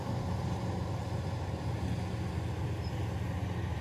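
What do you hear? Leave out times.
Kubota DC-105X crawler rice combine harvester running steadily under load while cutting rice.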